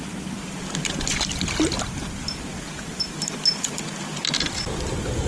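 Fishing tackle being handled, as when a lure is swapped: scattered light metallic clicks and taps over a low steady rumble.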